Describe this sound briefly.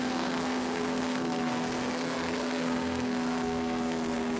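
Engine and propeller of a Hangar 9 Edge 540 radio-controlled plane running close to the microphone, over a steady rushing noise.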